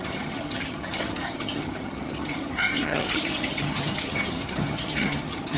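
Small dogs whimpering and yipping, with one sharp, high yip about two and a half seconds in, amid scattered light clicks.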